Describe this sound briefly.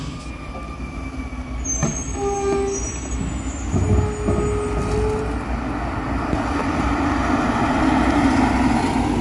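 Rear-loading garbage truck at work with its diesel engine running, sharp bangs as wheeled carts are tipped against the rear hopper, and a few brief squeals.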